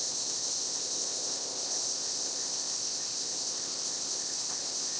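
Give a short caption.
Steady, high-pitched chorus of insects, such as crickets, on a summer evening, with a few faint small splashes as fish rise to take food at the water's surface.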